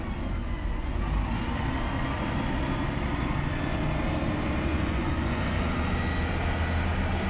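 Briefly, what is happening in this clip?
Cabin sound of a Mercedes-Benz O405GN articulated bus with its OM 447h six-cylinder diesel and Voith automatic gearbox.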